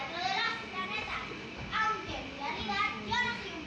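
Many children's voices chattering and calling out over one another in an audience, high-pitched and overlapping, with no single voice clear.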